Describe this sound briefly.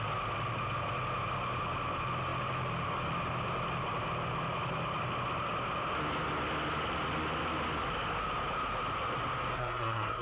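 Motorcycle engines running with wind noise on an on-board microphone, the pitch rising slowly a couple of times as the bike accelerates.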